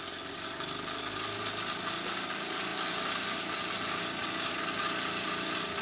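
Wilesco D406 model steam traction engine running fast and steady on live steam with no load, its drive belt slipped off the flywheel so the Baker fan no longer drags on it.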